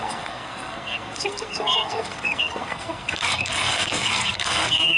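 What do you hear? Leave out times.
Young Ameraucana chickens, about five weeks old, giving short scattered peeps and chirps.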